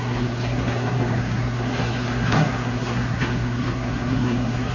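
A vehicle engine running at a steady idle, with a few faint knocks.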